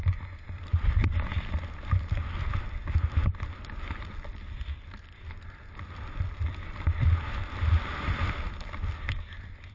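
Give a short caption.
Skis running through deep powder snow: a steady rushing hiss that swells on the turns, with scattered low thumps and a few sharp knocks.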